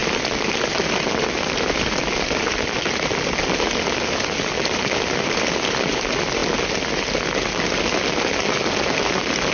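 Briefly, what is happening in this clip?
Steady rain falling, a dense, even patter of raindrops on a surface.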